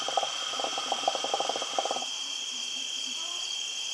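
Water in a Mya QT hookah's base bubbling rapidly as smoke is drawn through the hose, stopping about two seconds in. Crickets chirp steadily throughout.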